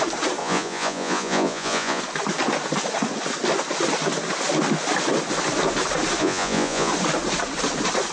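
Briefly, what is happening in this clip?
Dense, continuous rustling and crackling of ferns and branches brushing against a helmet-mounted camera as a horse is ridden along a narrow overgrown trail.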